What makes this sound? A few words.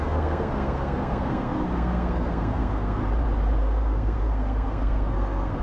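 grader engine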